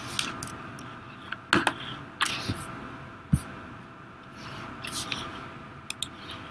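Scattered clicks and taps on a computer while it is being operated, with one sharp, loud click a little under one and a half seconds in and a quick pair of clicks near the end, over a faint steady hum.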